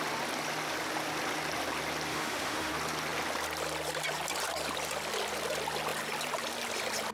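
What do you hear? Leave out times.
Shallow mountain stream trickling and gurgling over rocks, heard close.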